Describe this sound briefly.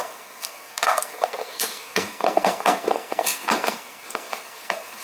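Thin plastic film crinkling and crackling as hands press it flat over a plastic container, in quick irregular clicks and rustles.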